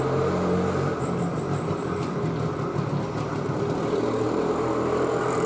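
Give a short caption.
Steady low engine-like rumble, as of motor traffic.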